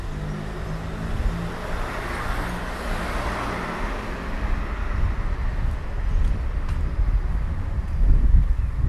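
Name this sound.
car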